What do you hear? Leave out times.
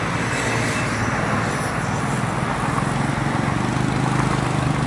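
Steady road traffic noise from car engines and tyres.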